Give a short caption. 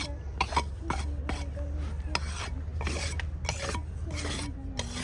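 Small hand trowel scraping and patting wet cement mix into a pot mould, a run of gritty strokes with sharp clinks where the blade knocks the mould rim and the pipe core.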